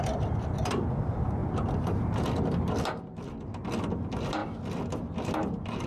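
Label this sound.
ratchet wrench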